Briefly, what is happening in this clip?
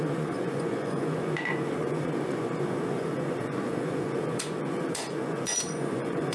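Hand hammer striking hot steel on a Vevor 132-pound steel anvil.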